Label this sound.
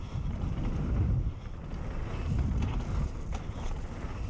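mountain bike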